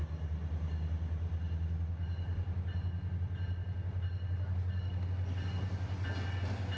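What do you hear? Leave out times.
Passenger train cars rolling past close by with a steady low rumble.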